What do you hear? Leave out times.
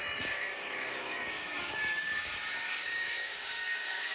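DeWalt plunge-cut track saw running along its aluminium guide rail, cutting lengthwise through a solid oak worktop with a steady, loud whine.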